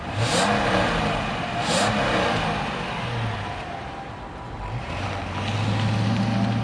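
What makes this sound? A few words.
car engine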